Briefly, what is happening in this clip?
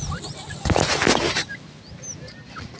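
Grey francolin hen and chicks giving scattered soft peeps and chirps while dust-bathing in dry soil.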